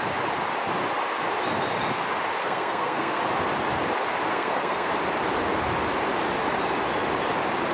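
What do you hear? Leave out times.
Steady rush of river water running over rocky rapids, with a few short high bird chirps over it.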